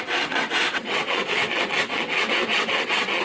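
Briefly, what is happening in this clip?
A hand tool working a wooden bow stave in rapid, steady back-and-forth strokes, a dry rasping sound.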